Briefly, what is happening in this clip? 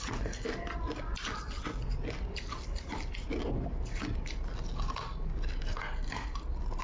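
Hard ice cubes being bitten and chewed: a quick, uneven run of sharp cracks and crunches as the ice breaks between the teeth.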